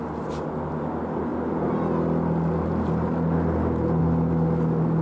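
Van's RV-7A single piston-engine light aircraft flying overhead: a steady engine and propeller drone that grows louder toward the middle and eases slightly near the end.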